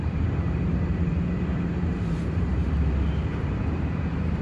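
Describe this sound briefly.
Steady low background rumble with a faint steady high tone above it, even in level throughout.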